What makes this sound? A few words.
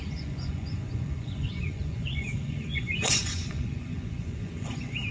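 golf club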